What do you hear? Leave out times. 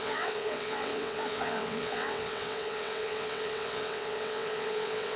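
Electric hand mixer running steadily at one speed, its beaters whipping a thick cream frosting in a glass bowl.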